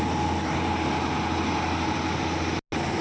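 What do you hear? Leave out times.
Dewan Crop Tiger 930 combine harvester, with its Ashok Leyland six-cylinder diesel engine, running steadily while its auger unloads wheat into a trolley.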